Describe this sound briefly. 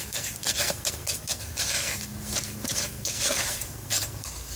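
Hands working a gritty lime-mortar mix in a fired clay pot, a run of small crunching, scraping clicks.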